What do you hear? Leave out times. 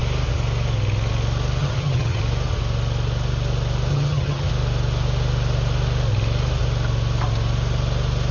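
Boxer 427 mini skid steer's Kohler 27 hp Command Pro V-twin engine running steadily under hydraulic load as the grapple lifts heavy logs.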